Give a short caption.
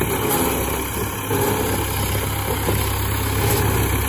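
Massey Ferguson 385 tractor's diesel engine running steadily while it drives a super seeder.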